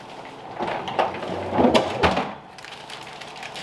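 A refrigerator's bottom freezer drawer being pulled open, with a few knocks and clicks about one to two seconds in as a parchment-wrapped roll of dough is set inside among the frozen contents.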